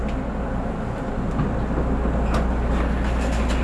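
Electric trains at a station platform: a steady low hum and rumble as a neighbouring train rolls slowly past alongside, with a few sharp clicks.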